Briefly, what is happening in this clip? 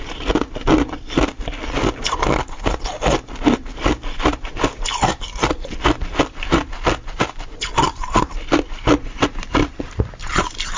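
Basil-seed ice crunching and clicking in quick, continuous crackles.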